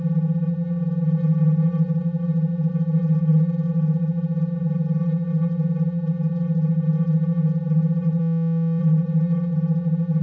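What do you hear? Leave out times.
Steady, very loud low-pitched tone with a buzzy edge, holding one pitch throughout. It is a speaker-cleaning tone, played so that the phone speaker's cone vibrates and shakes out dust and water.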